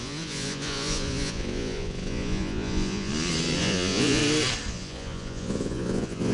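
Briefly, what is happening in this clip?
Motocross bike engines revving up and down over and over as the bikes ride through turns on the dirt track.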